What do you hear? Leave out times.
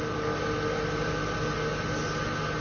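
2006 Haas VF-3 vertical machining center's spindle running while an end mill cuts metal plate: a steady hum and whine made of several fixed tones.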